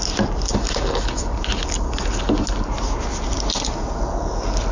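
Hands wrapping white electrical tape around a wiring harness: scattered light clicks and crinkles of the tape and the plastic-sheathed wires being handled.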